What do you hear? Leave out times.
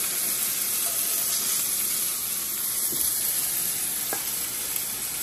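Chicken pieces frying in a hot skillet, a steady sizzle of hot oil, with a few light clicks as a spatula works in the pan.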